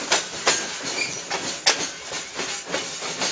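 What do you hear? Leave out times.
Metre-gauge freight train wagons rolling past close by, their wheels clicking and clattering over the rail joints with many sharp knocks.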